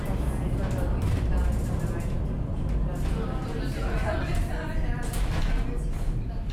Praha, Petřín funicular
compete ride downwards
22 June 2011, 11:40